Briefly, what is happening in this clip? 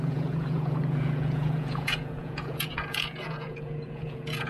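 Water sloshing against shore rocks over a steady low motor drone.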